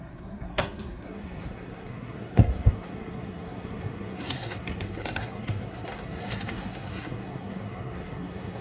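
Kitchen handling sounds: a sharp click, then a dull thump about two and a half seconds in as a bowl is set down on a wooden cutting board, followed by scattered crinkling as plastic cling wrap is peeled off the bowl.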